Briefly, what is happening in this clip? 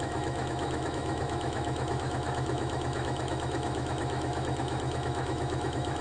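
Sewing machine running at a steady speed, sewing a straight stitch along a folded fabric edge with a fast, even needle rhythm.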